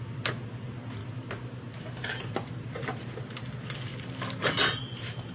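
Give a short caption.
Scattered light clicks and clatters of eggs, cardboard egg trays and small objects being handled at a homemade incubator, over a steady low hum. The loudest clatter.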